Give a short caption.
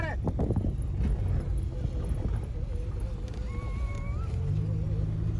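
Steady engine drone and rough road rumble from inside a car driving over a dirt steppe track with the window open, with people's voices calling out briefly a few times.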